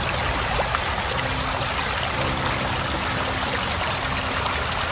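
Shallow stream running over a bed of rounded pebbles, a steady rushing, babbling flow of water.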